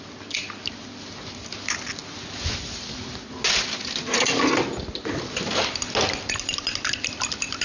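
Egg being beaten with a fork in a glass bowl. A few scattered clinks at first, then quick, steady clinking of the fork against the glass near the end.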